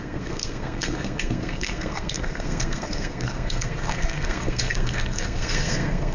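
People chewing with their mouths open while eating soft, saucy food with their fingers, with many irregular sharp smacking clicks.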